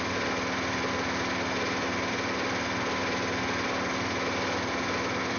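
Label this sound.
motor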